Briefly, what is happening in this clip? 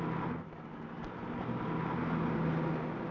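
Street traffic: motor vehicle engines running and passing, the level rising and falling.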